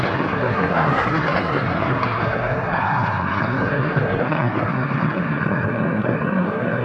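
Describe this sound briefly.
Lockheed Martin F-35B Lightning's F135 turbofan with its lift fan engaged (lift-fan door open, rear nozzle swivelled down), giving a loud jet roar. The roar slowly fades as the jet draws away.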